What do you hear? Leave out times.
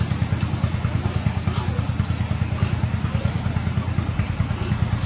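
A small engine idling steadily, with an even low pulse.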